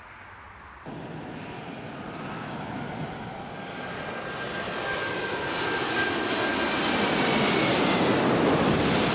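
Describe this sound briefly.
Airbus A380 jet engines, in three cut-together passes: an A380 at takeoff power.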